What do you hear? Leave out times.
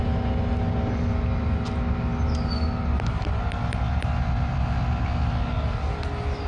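Steady low outdoor rumble with a faint hum, like distant traffic or machinery.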